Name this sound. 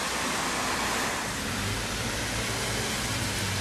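fountain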